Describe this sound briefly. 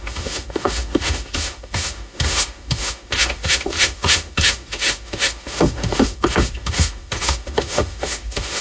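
Stiff hand brush sweeping rough wooden planks in quick, repeated scratchy strokes, with a few louder knocks of the brush against the boards.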